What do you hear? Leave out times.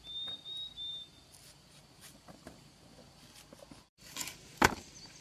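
Knife chopping through unripe seeded bananas and knocking on a wooden cutting board.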